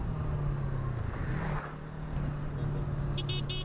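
Motorcycle engine running steadily under way, easing briefly about a second in. A few short, rapid high-pitched beeps come in near the end.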